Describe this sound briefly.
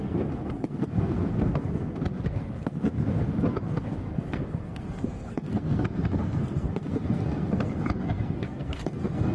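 Aerial firework shells bursting.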